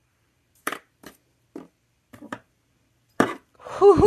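A glass dip pen clinking and knocking: about five short, light taps spread over a few seconds, the last the loudest, as the nearly dropped pen is caught and laid on its glass pen rest.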